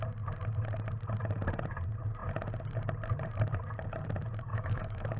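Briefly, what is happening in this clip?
Off-road vehicle's engine running steadily at low speed while crawling over a rocky trail, with constant rattling and clatter throughout.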